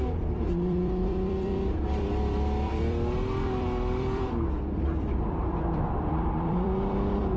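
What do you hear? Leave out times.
BMW E36 drift car's engine heard from inside the cabin, revving up and down over and over as it is driven through a drift run.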